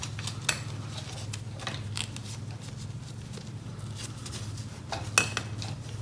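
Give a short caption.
Nylon webbing strap rustling and sliding, with plastic buckle and tri-glide clicks and light taps against a rigid MOLLE panel, as the strap is threaded through the panel's slots, in scattered bursts over a steady low hum.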